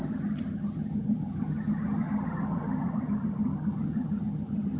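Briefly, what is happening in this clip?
Mazda 323 engine running steadily through an exhaust whose rear muffler has been replaced by a plain straight pipe, giving a low, steady rumble from the tailpipe.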